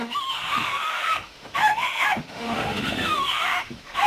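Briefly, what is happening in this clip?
Small terrier growling and snarling in rapid, nearly continuous bursts while it lunges and bites at the moving windshield wipers.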